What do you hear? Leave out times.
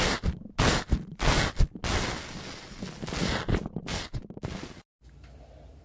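Slime being squeezed and pressed by hand.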